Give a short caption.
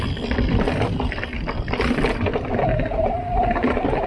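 Santa Cruz Heckler mountain bike ridden over a rocky forest trail: tyres rolling and crunching on dirt and rock, with a steady rattle of chain and frame and many small knocks from the bumps.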